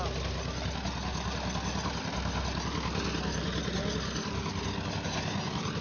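Engine of a well-drilling rig running steadily, a constant low hum with no change in speed.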